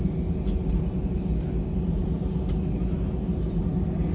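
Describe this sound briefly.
Jet airliner cabin noise while taxiing: a steady low rumble from the engines at taxi power, with a constant hum over it.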